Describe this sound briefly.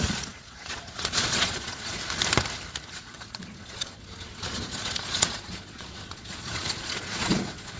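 Star apple leaves and twigs rustling and snapping as branches are handled, with several sharp knocks.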